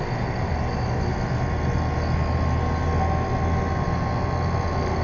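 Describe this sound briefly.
Lennox Merit Series 3-ton heat pump outdoor unit in its defrost cycle: the compressor runs with a steady hum while the condenser fan stands stopped.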